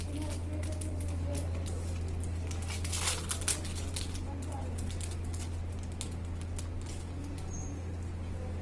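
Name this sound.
plastic wrapper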